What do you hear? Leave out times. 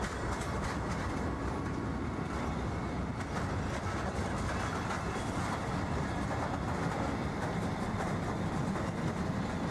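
Vossloh G2000 diesel-hydraulic locomotive's Caterpillar V16 engine running steadily as it hauls a freight train away.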